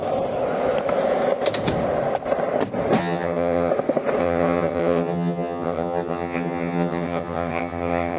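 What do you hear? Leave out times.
Skateboard wheels rolling over concrete, a steady rolling noise broken by scattered clicks and knocks as the wheels cross cracks and seams.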